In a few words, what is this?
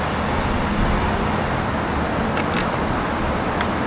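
traffic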